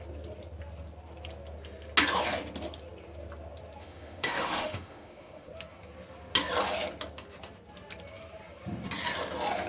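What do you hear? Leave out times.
Metal spatula stirring and turning chicken pieces in thick masala in a large aluminium pot.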